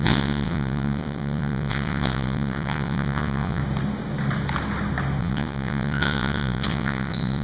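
Scattered sharp clicks of a table-tennis ball tapping on the table, paddle and floor in a large hall, with a couple of short squeaks in the last two seconds, over a steady low hum.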